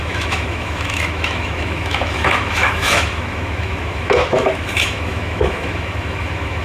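Clear plastic wrapping crinkling and hard plastic clicking and knocking as a small plastic gift is unwrapped and handled, the sharpest knock about four seconds in, over a steady low hum.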